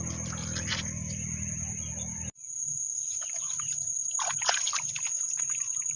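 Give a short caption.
Insects keep up a steady high-pitched buzz.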